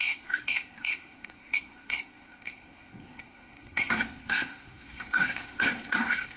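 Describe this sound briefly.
A small metal utensil clicks and scrapes in a miniature stainless-steel frying pan as chopped garlic and red chili are stirred.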